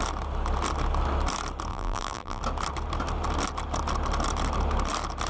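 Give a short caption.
Heavy tow truck (wrecker) engine running steadily while its hydraulic controls are worked at the rear, with many sharp clicks and knocks throughout.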